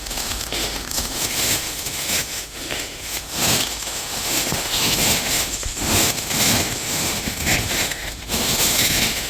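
Irregular rustling and crackling of leaves and plant stems being pushed aside and handled, in uneven surges.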